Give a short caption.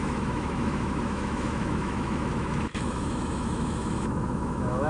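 Vehicle engine idling with a steady low rumble.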